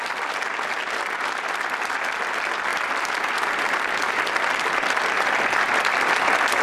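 A large seated audience in a hall applauding, steady and dense, growing a little louder toward the end.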